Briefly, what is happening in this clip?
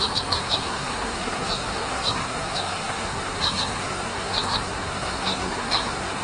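Oriental greenfinch fledgling begging for food.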